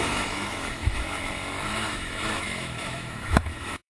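ATV engine revving up and down, its pitch rising and falling, with a short knock about a second in and a sharper, louder knock near the end.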